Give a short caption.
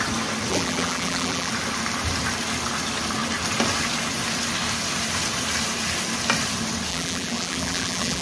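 Chicken pieces sizzling as they fry in oil and ginger-garlic paste in a nonstick wok, with a steady hiss. A wooden spatula stirring them gives a few light knocks against the pan.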